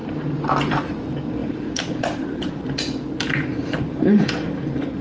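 Close-miked eating sounds: wet lip smacks and sticky mouth clicks as meat is bitten and chewed off a barbecue baby back rib, about half a dozen sharp smacks spread through, with a short hummed "mm" about four seconds in.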